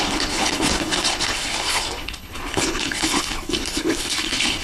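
Tissue paper and paper confetti circles in a shipping box rustling and crinkling as hands push them aside and lift out a tissue-wrapped parcel: an uneven run of crackles, a few sharper ones near the end.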